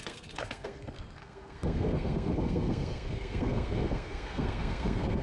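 Wind buffeting the microphone while riding a bicycle: a steady low rumble that comes in suddenly about one and a half seconds in. Before it, quieter sound with a few sharp clicks.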